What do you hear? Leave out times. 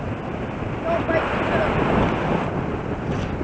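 Steady wash of ocean surf, with wind rushing across the microphone.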